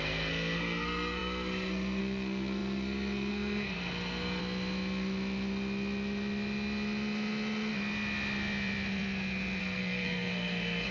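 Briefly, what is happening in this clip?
Yamaha R1 sport bike's inline-four engine at speed on track, with wind rush over the bike.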